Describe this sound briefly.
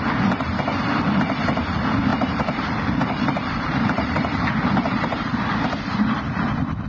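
Container freight train hauled by an EF66 DC electric locomotive passing through at speed: a steady rumble and clatter of wheels on the rails.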